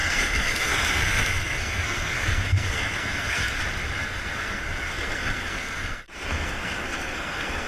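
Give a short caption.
Whitewater rapids rushing and splashing around a kayak, heard up close from the paddler's position.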